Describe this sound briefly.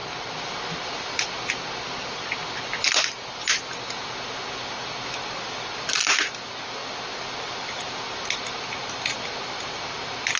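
Pencil drawing on paper: a handful of short scratchy strokes spread through.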